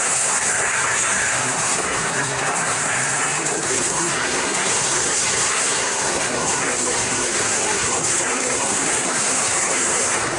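Steady running din of a garlic processing line: conveyor belts and a garlic color sorting machine running continuously, with a constant high hiss over a dense mechanical rumble.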